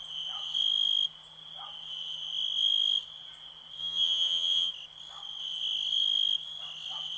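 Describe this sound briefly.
Night chorus of frogs and insects.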